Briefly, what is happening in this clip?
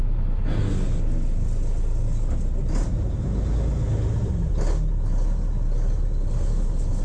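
1983 Mack cabover semi's diesel engine running under way, a steady low rumble heard from inside the cab, with scattered small knocks and rattles.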